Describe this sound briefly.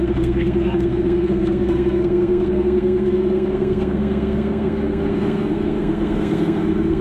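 Car engine droning steadily, heard from inside the cabin while driving.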